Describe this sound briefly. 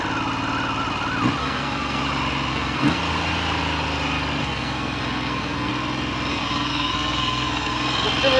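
Triumph Trident T150V three-cylinder engine running under way, with wind rushing over the microphone.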